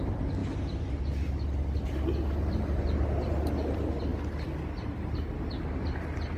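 Diesel truck engine running with a steady low rumble.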